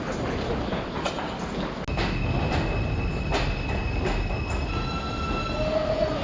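Subway train running on the rails: a steady rumble with rapid wheel clicks, and long, high-pitched squeals from the wheels that come and go.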